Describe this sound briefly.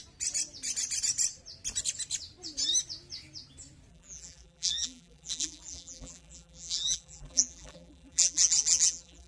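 A sogok ontong sunbird singing: rapid, high, sharp chirps and fast trills, delivered in bursts with short pauses between them.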